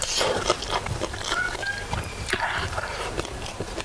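Close-miked eating sounds: a handful of rice taken into the mouth by hand, then wet chewing and lip smacks with small clicks. The loudest of these come about half a second in and again a little past the middle.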